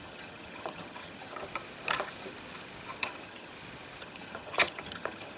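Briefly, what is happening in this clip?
Light, sharp clicks and ticks of small metal hand tools, tweezers and a scalpel, being handled against a wooden board while working a fine wire: about half a dozen, irregularly spaced.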